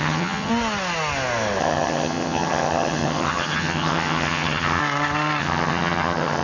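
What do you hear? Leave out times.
Two-stroke chainsaw cutting a fallen log, its engine pitch sagging under load and rising again several times.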